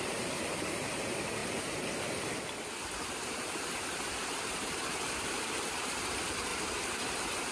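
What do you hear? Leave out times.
Steady rush of flowing water.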